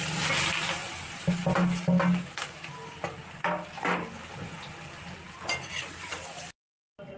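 Chopped leafy greens dropped into hot oil in a steel kadhai, sizzling loudly as they hit. Then a metal spatula clinks and scrapes against the pan several times as they are stirred. The sound cuts out for a moment near the end.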